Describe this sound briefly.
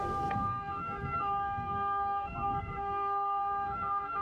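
Ambulance sirens sounding continuously, more than one at once, their two-tone high-low notes stepping back and forth.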